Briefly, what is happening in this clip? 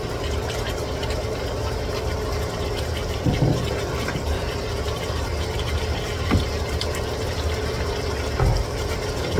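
Squid and string beans frying gently in a wok: a steady quiet sizzle over a low hum, broken by a few sharp knocks of utensils against the pan.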